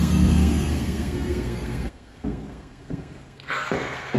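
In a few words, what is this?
road traffic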